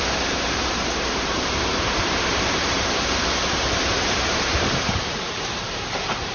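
Steady, even hiss of outdoor background noise, with no clear single source, becoming a little quieter about five seconds in.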